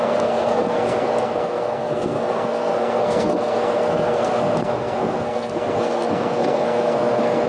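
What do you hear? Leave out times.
Rooftop exhaust fans and ventilation units running, a steady drone with several held tones. Light metallic clicks and clatter come through as a metal flow-measurement grid is handled and slid into the exhaust fan's base.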